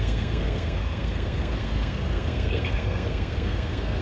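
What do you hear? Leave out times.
Steady low rumble of a V8 SUV's engine idling close by, with a crowd's indistinct chatter over it.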